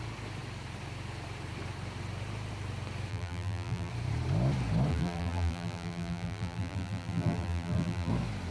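Arctic Cat Wildcat Sport XT side-by-side engine running at low speed, revved up and down in a few swells about halfway through and again in the later part as it crawls through a rocky creek, with running water hissing behind it.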